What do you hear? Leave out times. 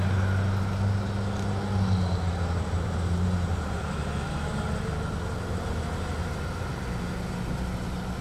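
Engine of a small ride-on aircraft tow tractor running steadily as it pulls a light plane along the road.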